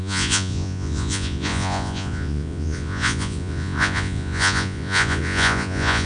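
Scissors, freshly sharpened on 1000-grit sandpaper, snipping into a thin clear plastic bag, with the plastic crinkling: faint, irregular snips and rustles. It is a sharpness test cut, and the blades are still not fully sharp.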